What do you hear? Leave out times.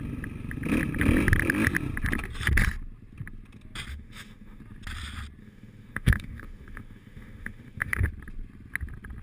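Kawasaki KX450F single-cylinder four-stroke motocross engine running at a steady idle and revved up in several short bursts.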